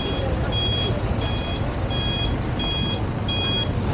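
A truck's reversing alarm beeping steadily, about one and a half beeps a second, over a low rumbling background.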